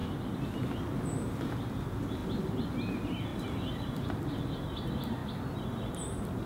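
Outdoor garden ambience: small birds chirping over a steady low rumble, with a brief high chirp about half a second in and again past the middle.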